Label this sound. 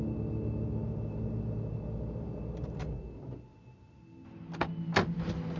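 car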